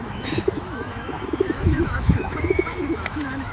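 Pigeons cooing: low, wavering calls repeated throughout, with fainter higher chirps of small birds behind them.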